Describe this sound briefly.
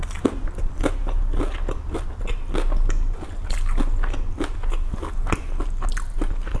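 Crisp crunching and chewing of a Taco Bell Doritos Locos hard-shell taco, close to a lapel microphone: a steady run of sharp shell crunches.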